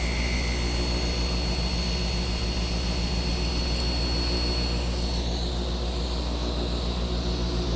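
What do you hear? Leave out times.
Shop machinery motor running steadily, a constant hum with no cut heard.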